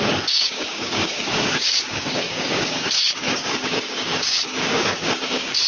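Paper cup machine and double-wall sleeve machine running: a steady mechanical clatter and hum, broken by a short, sharp burst of high hiss about every second and a third, six in all.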